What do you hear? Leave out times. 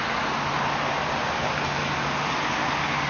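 Steady outdoor background noise: an even hiss with no distinct events and only a few faint ticks.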